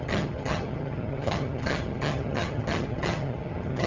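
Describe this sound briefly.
A halved coconut scraped by hand on the serrated metal blade of a coconut grater stool (kudkuran), grating out the fresh meat.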